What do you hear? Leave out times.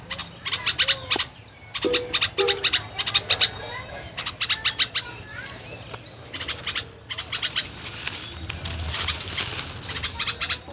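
Bulbuls calling.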